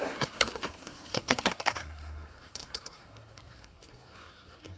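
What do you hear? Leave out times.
Skateboard wheels clacking down onto a concrete bank on the drop-in.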